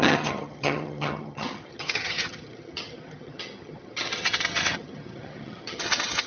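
Stick arc welding on steel, heard as three short bursts of crackling from the arc, about two seconds in, again after four seconds and near the end. A few sharp metallic knocks come at the start.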